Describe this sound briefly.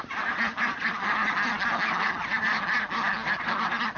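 A flock of white domestic ducks quacking.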